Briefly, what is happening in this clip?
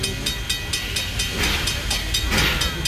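A train of railway carriages and wagons rolling past, a low rumble with wheels clicking over the rail joints.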